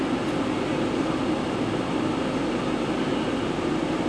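Steady, loud machine noise in the vault, an even rushing rumble with no beats or breaks, like a running blower or other equipment.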